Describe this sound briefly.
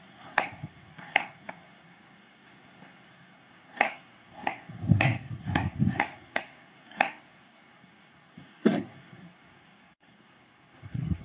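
Kitchen knife blade knocking on a wooden cutting board while slicing shallots and garlic cloves.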